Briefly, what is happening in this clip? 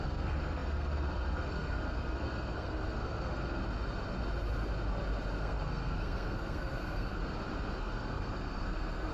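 MTR Kwun Tong line Q-train departing and rolling past on the adjacent track.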